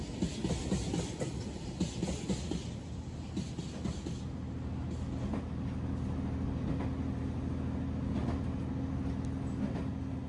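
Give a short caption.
A freight train hauled by a JR Freight EH200 electric locomotive running by.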